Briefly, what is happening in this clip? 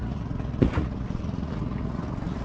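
Fishing boat's engine running steadily at a low, even pitch.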